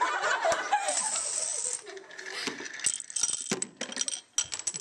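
Girls laughing loudly, with hand claps. After about three seconds it turns to a run of sharp clicks and clatters of dominoes knocking together.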